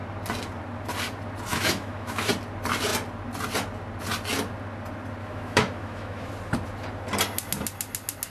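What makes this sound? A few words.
frying pan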